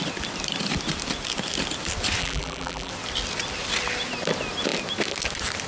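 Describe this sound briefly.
Soft rustles and scattered sharp clicks of hands handling and cutting the leaves of çiriş plants (foxtail lily) on stony ground.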